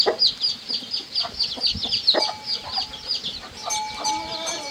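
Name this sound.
chicken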